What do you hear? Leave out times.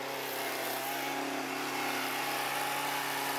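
Gasoline chainsaw idling with a steady engine tone.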